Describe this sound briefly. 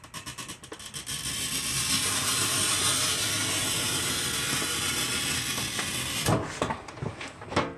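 A glass cutter scoring a sheet of picture-frame glass.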